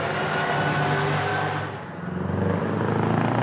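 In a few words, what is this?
truck horn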